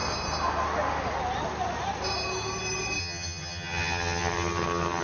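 Convoy trucks and vehicles passing on the road, a steady engine rumble, with two spells of a high-pitched ringing tone, one just at the start and one from about two to three and a half seconds in.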